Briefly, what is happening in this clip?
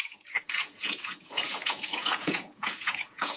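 Wet chewing, smacking and sticky clicks of a person biting into and chewing a boiled giant octopus tentacle, close to the mouth.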